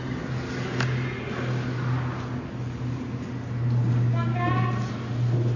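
A steady low hum runs under everything. A short voice sounds about four seconds in, and there is a single sharp click about half a second in.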